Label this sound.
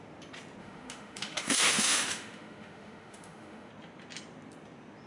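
power ratchet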